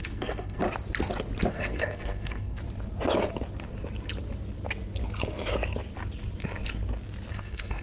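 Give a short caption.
Close-miked eating: chewing and crunching a crisp fried wafer, with wet mouth clicks and smacks scattered throughout.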